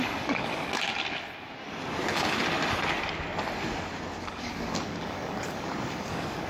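Ice hockey play: skate blades scraping and hissing on the ice, with a few sharp clacks of sticks and puck, the clearest about a second and two and a half seconds in.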